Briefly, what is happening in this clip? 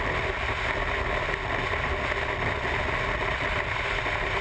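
Motorcycle engine running steadily at highway cruising speed, heard from on board the bike, mixed with constant wind and road noise.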